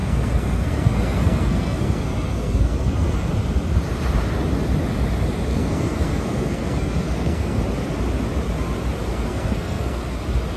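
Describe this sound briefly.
Ocean surf breaking and washing up on the beach in steady, rolling surges, with wind buffeting the microphone.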